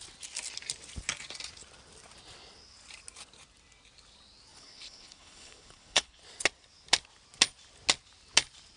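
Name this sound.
tool strikes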